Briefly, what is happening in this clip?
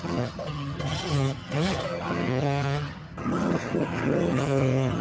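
Two-stroke Husqvarna motocross bike engine revving up and down again and again as the throttle is opened and closed.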